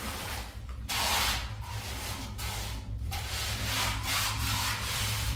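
Several rough scraping strokes in a row, each lasting about a second with short pauses between, and the last one longer.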